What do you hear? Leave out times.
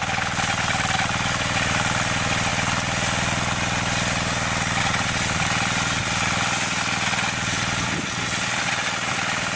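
Walk-behind tractor's engine running steadily under load while driving a rotary mower through tall grass.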